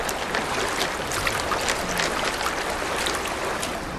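Rushing river water with splashing as bison wade through the current, a steady hiss broken by many short splashes.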